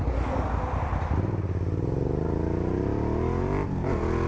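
Suzuki SV650N's 645 cc V-twin engine pulling away on low revs, then rising in pitch as the motorcycle accelerates, with a gear change about three and a half seconds in that drops the revs before they climb again.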